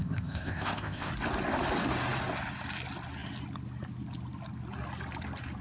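Water splashing as a swimmer dives under the lake surface, loudest about one and a half to two and a half seconds in, over a steady low hum.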